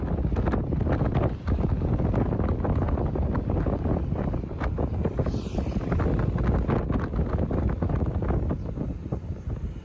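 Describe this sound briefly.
Wind buffeting the microphone over the road noise of a moving vehicle.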